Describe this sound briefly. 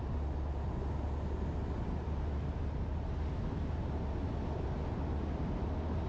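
Ford Focus RS Mk3's turbocharged 2.3-litre four-cylinder engine pulling the car along at road speed, with a steady low drone under tyre and wind noise.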